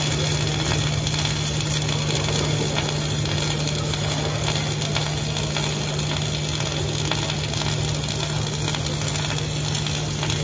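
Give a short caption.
Wire-feed (MIG) welding arc: a steady, continuous crackle and sizzle as the bead is laid, over a constant low hum.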